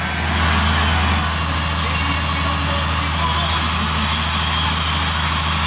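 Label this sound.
boat engine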